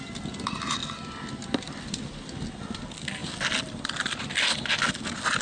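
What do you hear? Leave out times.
Metal spoon scraping and tapping as it spreads ghee over tandoori roti in a clay plate: a string of short clicks and scrapes.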